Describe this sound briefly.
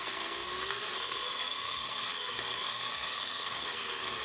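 Electric angle grinder driving a chainsaw adapter's chain around an 11.5-inch bar, running free with no cut, on a supply voltage turned down below normal.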